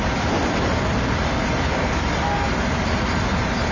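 Steady low rumble of busy city street traffic, with no single sound standing out.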